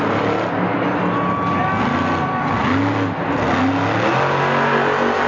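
Monster truck engine revving up and down several times in quick succession as the truck drives across the dirt arena floor.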